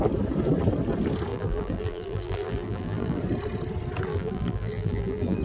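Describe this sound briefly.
Electric kick scooter ridden over a rough dirt track: a continuous rumble with rattling jolts from the bumps, and a faint steady hum under it.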